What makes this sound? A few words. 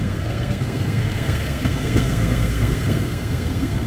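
car horn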